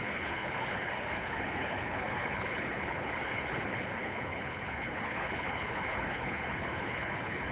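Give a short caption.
A long string of empty steel coal gondola wagons rolls past close by, their wheels clattering and rumbling on the rails in a loud, continuous noise.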